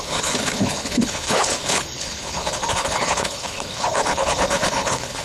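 A plastic-wrapped, taped cardboard parcel being cut and torn open with a knife: crinkling plastic, ripping cardboard and scraping of the blade in irregular bursts, the loudest about one and a half seconds in.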